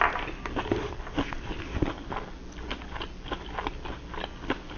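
Close-up chewing of a big mouthful of salad with lettuce, with many irregular crisp crunches.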